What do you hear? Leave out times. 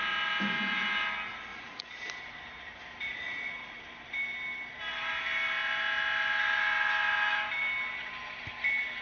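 Model Southern Pacific diesel locomotive's onboard sound system blowing its horn in the grade-crossing pattern: long, long, short, long.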